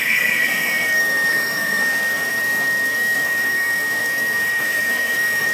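Muddy rainwater runoff rushing and splashing over tree roots in a small cascade. Over it is a steady high-pitched whine, which narrows to a single pure tone about half a second in.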